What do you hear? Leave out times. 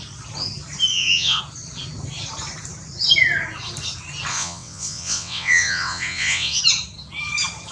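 Several birds chirping and calling in overlapping short, sweeping phrases, over a faint low background hum.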